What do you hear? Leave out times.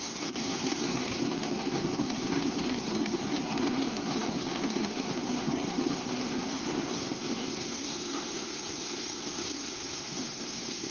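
Ride-on live-steam model of East Tennessee & Western North Carolina No. 12 "Tweetsie" running along the track: rapid exhaust chuffing and the clatter of wheels on rail.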